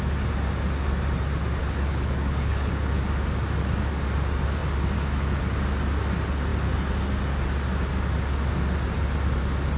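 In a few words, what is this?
room hum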